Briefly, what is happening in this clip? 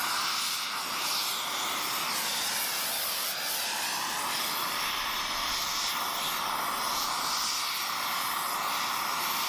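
Oxyfuel torch flame hissing steadily while brazing a cracked cast iron pump housing, its pitch dipping briefly now and then as the tip moves against the work.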